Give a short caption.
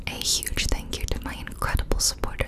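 A woman whispering close to the microphone.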